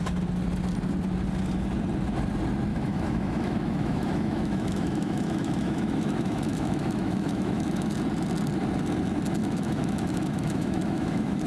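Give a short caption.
Boeing 737-900ER's CFM56 jet engines and airflow heard from a window seat in the cabin through landing: a steady rumble with a hum that drops slightly in pitch and fades after touchdown.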